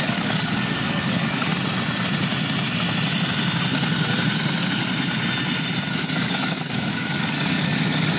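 Boeing CH-47 Chinook tandem-rotor helicopter running steadily, a high turbine whine held over the rotor noise.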